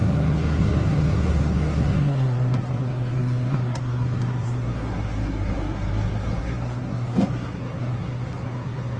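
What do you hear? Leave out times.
New Holland TD80D tractor's diesel engine running steadily under load, pulling a disc plough through soil.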